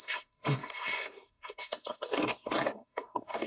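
Irregular run of clicks, taps and rustles over a video call, cutting to dead silence between them.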